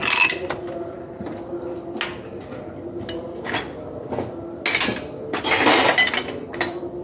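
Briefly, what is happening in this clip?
Hand tools clinking and knocking on metal, scattered single strikes, as a socket and long extension bar are worked on the left engine mount bolts during an engine mount change.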